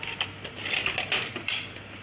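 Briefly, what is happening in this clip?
Scattered clicks and light clatter of small plastic and metal parts being handled while a projector is taken apart, with a few denser clusters of sharper taps.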